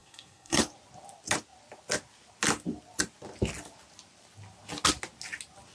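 Thick purple slime studded with small beads, kneaded, poked and folded by hand, giving irregular sharp wet pops and clicks, about eight of them, roughly every half second to second.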